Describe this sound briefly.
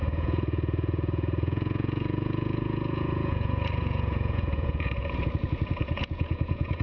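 Kawasaki KLR dual-sport motorcycle's single-cylinder engine running under way, heard from on board the bike.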